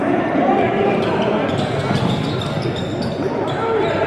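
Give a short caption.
Live basketball game sound in a large gym: a basketball bouncing on the hardwood court under a steady hubbub of indistinct voices that echoes in the hall.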